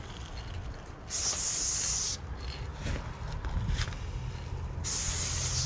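Aerosol spray paint can hissing as it sprays black paint onto a wall, in two bursts: about a second long near the start, and a longer one from about five seconds in.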